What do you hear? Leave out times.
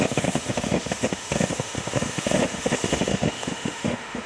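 Ground fountain firework burning.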